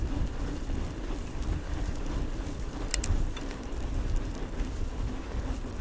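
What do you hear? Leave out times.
Outleap Hercules fat bike's wide tyres rolling over snow while riding, a steady rumbling hiss mixed with wind buffeting the handlebar-mounted camera's microphone.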